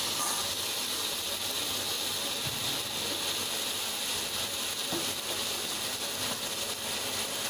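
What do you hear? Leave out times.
Onion and capsicum frying in hot oil in a kadai.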